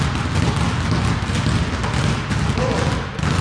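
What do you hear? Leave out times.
Several basketballs being dribbled at once on a gym floor: a dense run of overlapping bounces with no let-up.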